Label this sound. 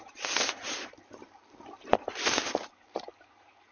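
liquid in bottle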